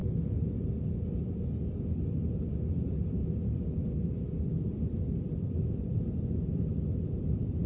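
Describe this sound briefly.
Steady, deep cabin rumble of an AirAsia Airbus A320 jet airliner in flight: engine and airflow noise heard from inside the passenger cabin.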